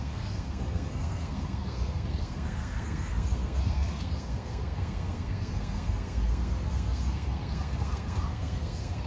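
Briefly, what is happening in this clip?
Birds calling: many short, high chirps scattered throughout, and a few lower call phrases, over a steady low rumble.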